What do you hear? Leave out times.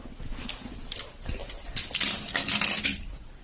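Close handling noise.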